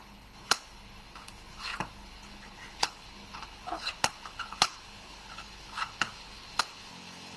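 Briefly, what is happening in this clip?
Light, scattered clicks and taps of plastic Petri dishes of agar being handled and turned over on a lab bench, about eight sharp ticks spread irregularly.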